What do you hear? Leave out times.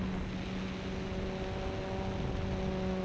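Onboard sound of an Alpha 1500 model aeroplane's motor and propeller running at a steady high drone.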